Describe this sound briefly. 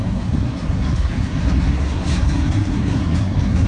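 Freight cars (gondolas and covered hoppers) rolling past on the adjacent track: a steady low rumble of steel wheels on rail, with clickety-clack over the rail joints.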